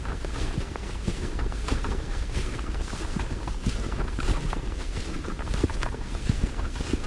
walks with a parabolic ... horse and rider following from distance then eventually catching up ... bird calls ... blue tit ... yellowhammer ... collared dove ... tree sparrow ... background noise ... footfalls ... recordist ... all sorts ...
England, United Kingdom, 30 December